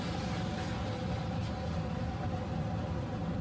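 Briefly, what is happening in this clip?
Raw chicken livers sizzling as they fry in a pan with onion and garlic, stirred with a spatula, over a steady mechanical hum.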